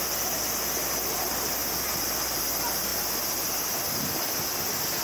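Steady high-pitched insect drone, unbroken throughout, over a faint wash of outdoor background noise.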